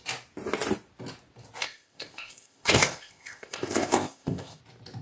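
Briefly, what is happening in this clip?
Loose coins clinking as they are gathered into a pile on a tabletop.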